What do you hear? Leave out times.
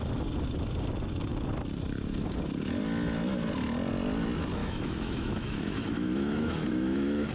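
Husqvarna TX300i two-stroke fuel-injected dirt bike engine heard close up while riding.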